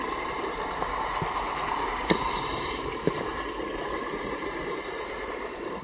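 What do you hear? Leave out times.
Scuba diver's breathing through a regulator, picked up underwater by the camera.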